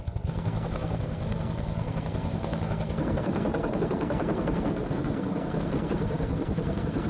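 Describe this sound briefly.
Helicopter running loudly overhead, a steady engine hum under a fast rotor beat, the sound changing abruptly several times as shots cut.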